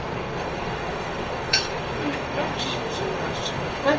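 A single sharp clink of a metal fork against a ceramic plate a little under two seconds in, with a few fainter taps near the end, over a steady low room hum.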